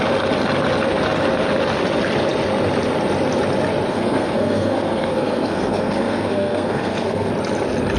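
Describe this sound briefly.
Water pouring in a steady stream into a wok of sautéed papaya pieces.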